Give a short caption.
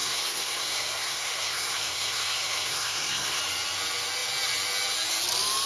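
Angle grinder grinding the corner of a steel grille frame into a rounded radius, running without a break. Its motor whine sags under load and rises briefly a few times as the disc comes off the metal.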